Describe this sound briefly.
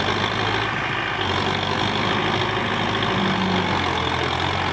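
Diesel farm tractor engines running and labouring as a tractor tries to pull a front-loader tractor out of deep mud.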